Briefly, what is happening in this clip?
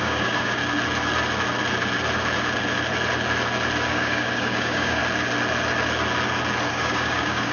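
Cordless drill motor running steadily for a long stretch, first spinning a small screw so its head can be filed down.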